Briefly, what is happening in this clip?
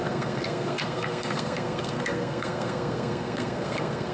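Small, irregular plastic clicks as the snap-fit plastic cover of a photo-eye sensor is pried loose by hand, over a steady background hum.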